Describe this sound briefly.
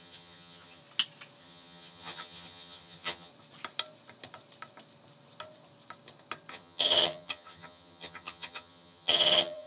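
Wooden spatula stirring and scraping frying onions and spices around a stainless steel kadai, with light sizzling and scattered clicks against the metal.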